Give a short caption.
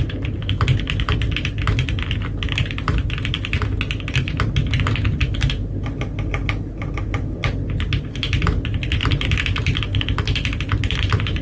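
Continuous fast typing on a Mode 65 custom mechanical keyboard with lubed H1 switches, a foam-dampened POM plate and GMK keycaps: a dense, unbroken stream of keystroke clicks.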